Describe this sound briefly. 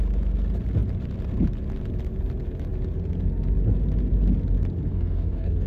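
Car driving slowly, heard from inside the cabin: a steady low rumble of engine and tyres on the road, with scattered light knocks and rattles.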